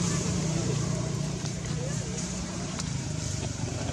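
Steady low engine hum, with faint distant voices or calls wavering above it.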